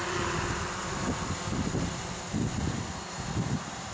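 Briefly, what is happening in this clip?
DJI F550 hexacopter's six motors and propellers buzzing in hover, their pitch wavering up and down.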